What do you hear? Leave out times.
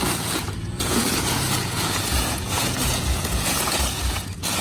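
Plastic rubbish bags and litter rustling and crackling in irregular bursts as a wooden stick pokes and drags through them, with a couple of sharp snaps.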